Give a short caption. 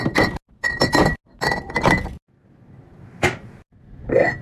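Water from a refrigerator door dispenser pouring into a glass bottle.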